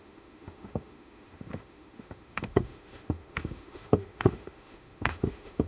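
Metal potato masher pressing boiled potatoes in a plastic bowl, with irregular clicks and knocks as it strikes the bowl, sparse at first and coming two or three a second from about halfway in.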